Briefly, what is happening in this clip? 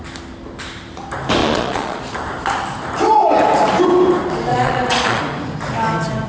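Table tennis balls clicking off bats and tables in rallies, an irregular run of sharp ticks.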